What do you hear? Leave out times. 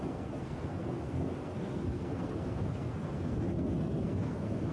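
Thunderstorm.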